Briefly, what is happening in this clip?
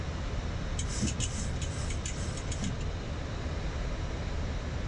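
Steady rushing cockpit noise of a Boeing 737-8 MAX in descent.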